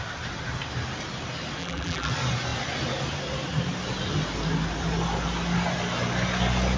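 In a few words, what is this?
car engine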